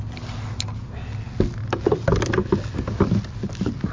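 Knocks and clatters of gear being handled on a fishing kayak, bunched from about one and a half seconds in, over a steady low hum.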